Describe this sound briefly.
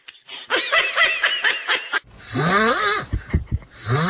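A person laughing: a run of quick short laughs.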